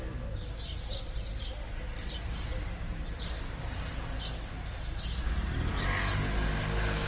Georgioupoli, Crete, soundscape with pigeons
standing at the kids zone...
Georgioupoli, Greece, 3 May, 16:10